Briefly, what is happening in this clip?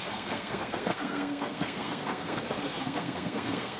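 Train ride aboard a passenger carriage hauled by a Bagnall saddle tank steam locomotive.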